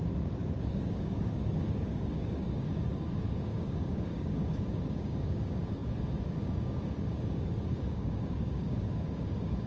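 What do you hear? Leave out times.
Steady cabin noise inside an Embraer ERJ-175 airliner descending toward landing: a low rush of airflow and turbofan engine noise, with a steady low hum and a fainter higher tone running through it.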